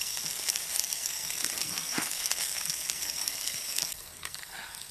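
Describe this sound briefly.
Insects droning on one steady high pitch, with a few faint clicks and crackles.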